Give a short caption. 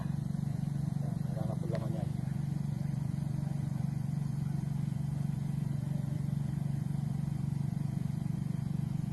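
Steady low drone of an air blower feeding the aeration lines of a biofloc fish tank.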